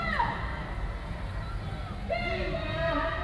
Wuchang St., Taipei City - Anti-nuclear movement
No NUKE, Binaural recordings